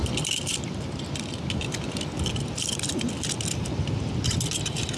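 Small die-cast metal toy cars clicking and clinking against one another as a hand gathers them up, in a few short clusters, over a steady low rumble of wind on the microphone.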